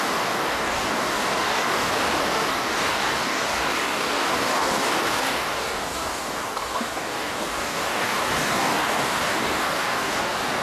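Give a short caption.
Sea surf: waves rushing in and drawing back.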